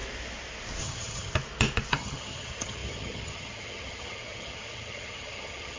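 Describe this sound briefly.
Clear acrylic stamp block being handled and tapped against the work surface.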